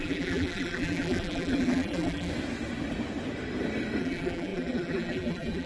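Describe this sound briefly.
Freight train's tank cars and boxcars rolling steadily past: a continuous rumble of steel wheels on rail with clacking over rail joints and a faint thin squeal above it.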